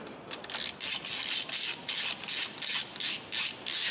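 Ratchet wrench worked quickly back and forth on a bolt, a short burst of clicking on each return stroke, about four or five a second.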